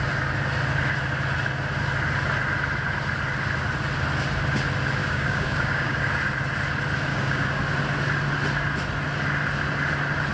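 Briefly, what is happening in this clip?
Romanian LDH diesel-hydraulic locomotive with a Caterpillar engine running steadily under way, a constant low engine hum over the rush of the moving train, heard from an open window of the coach behind it.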